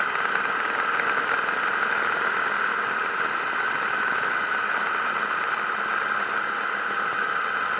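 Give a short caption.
Harley-Davidson motorcycle riding at road speed, heard from an action camera mounted on the bike: a steady mix of engine and wind noise.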